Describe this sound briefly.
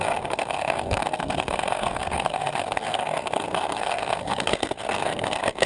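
Longboard wheels rolling over pavement close to the camera mounted on the board.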